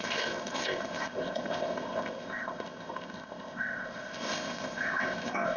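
Birds calling: short arched chirps every second or so, and a louder call near the end. Two sharp knocks come about half a second and half a second in.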